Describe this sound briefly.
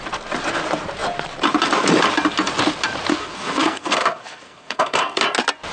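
Small folding metal wood stove being handled, lifted and tipped over to empty its ash: irregular metal clanks, rattles and scrapes, with a few sharper knocks.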